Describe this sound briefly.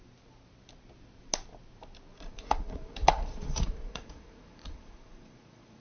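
Handling noise: irregular light clicks and taps.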